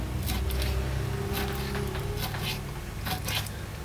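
Knife scoring a skin-on sucker fillet on a wooden cutting board: a run of short clicks and scrapes as the blade cuts down to the skin, over a steady low hum.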